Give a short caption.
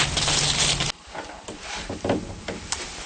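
Outdoor noise with rustling steps in dry leaves.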